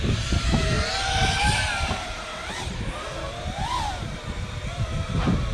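Racing quadcopter's electric motors and propellers whining, the pitch rising and falling with the throttle and peaking about three and a half seconds in, over heavy wind rumble on the microphone.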